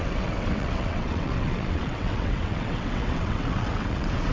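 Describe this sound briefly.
Street noise of traffic on rain-wet roads: an even hiss of tyres and spray with a low rumble underneath.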